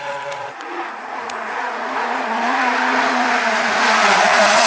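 A rally car's engine fading as it drives off, cut off abruptly under a second in; then another rally car approaching at steady high revs, growing steadily louder.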